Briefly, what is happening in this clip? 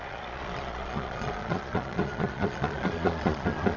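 Crawler sideboom pipelayer's diesel engine running as it drives on its steel tracks.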